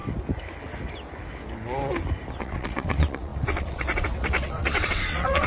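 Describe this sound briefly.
Geese honking in short calls again and again from a flock of waterfowl.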